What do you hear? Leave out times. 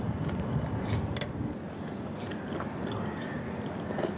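Close-miked eating: a person biting and chewing a crunchy white chunk, a run of sharp crackles and crunches over a low rumbling mouth and handling noise.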